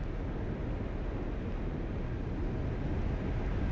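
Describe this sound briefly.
Wind rushing over the bike-mounted camera's microphone, mixed with tyre noise on asphalt, as a loaded touring bicycle rolls along the road. The rush grows steadily louder as the bike picks up speed.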